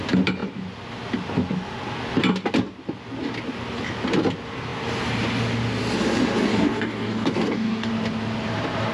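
Metal knocks and rattles of a power window regulator with its motor being worked loose and lifted out through the door's inner panel, a few sharp clanks in the first half. About halfway in a steady rushing noise comes up and carries on.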